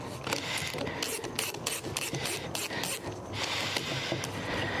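Keyless chuck of a Makita drill being turned, its ratchet clicking in a rapid irregular series. The chuck is being backed far open and then tightened again to free jaws that would not close.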